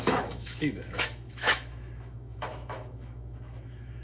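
A few sharp knocks and clanks of a primered steel bracket being handled and set against the car's steel front frame, over a steady low hum.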